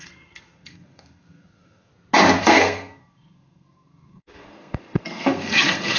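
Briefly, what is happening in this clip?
Kitchen utensils clattering on a metal cooking pan in a few short, loud bursts.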